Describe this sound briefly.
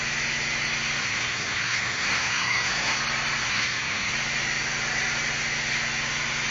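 Pressure washer jet spraying brick: a loud, steady hiss of water over a constant engine hum.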